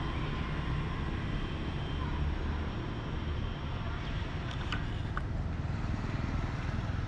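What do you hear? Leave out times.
Street traffic.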